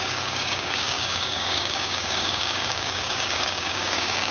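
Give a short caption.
Nakgopsae stew (octopus, beef tripe and shrimp) sizzling steadily in a foil pan on a tabletop burner.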